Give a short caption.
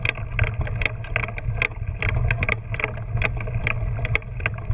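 A small engine running as it travels over a rough dirt track, with frequent rattles and knocks from the bumps.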